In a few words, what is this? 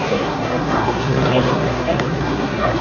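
motorboat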